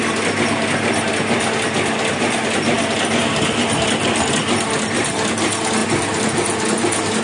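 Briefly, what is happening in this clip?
Hamada 600 offset printing press running and feeding sheets: a steady, fast mechanical clatter with a steady hum underneath.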